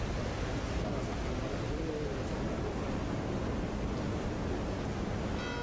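Steady outdoor background noise, an even hiss, with faint voices now and then.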